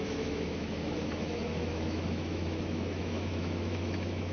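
A steady low mechanical hum over even background noise, with faint steady higher tones above it.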